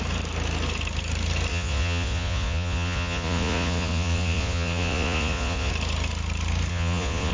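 Vermeer SC252 stump grinder running steadily under load, its engine working as the cutter wheel grinds into a tree stump and throws wood chips.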